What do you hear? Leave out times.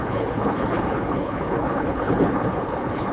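JR Yokohama Line E233-series electric commuter train running at speed, heard from inside the car: a steady rumble of wheels and running gear on the track.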